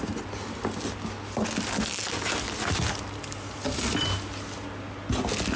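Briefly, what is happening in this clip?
Cardboard delivery box being opened: a knife slitting the packing tape, tape tearing and the cardboard flaps crinkling and knocking.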